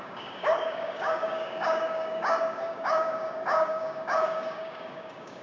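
Dog barking about seven times in a quick, even series, roughly two barks a second, each bark ringing on in a large echoing hall. The barking stops near the end.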